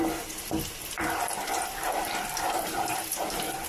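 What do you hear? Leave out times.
Eggs and onions sizzling faintly in a frying pan as a wooden spatula stirs them.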